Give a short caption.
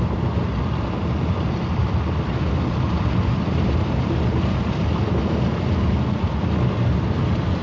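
Steady low rumble of a car driving at highway speed, heard from inside the cabin: road, engine and wind noise, unchanging throughout.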